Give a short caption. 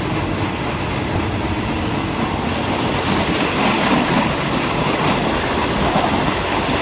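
Passenger carriage of a diesel-hauled Thai ordinary train running along the track: a steady rumble and rattle of wheels on rails under a low hum.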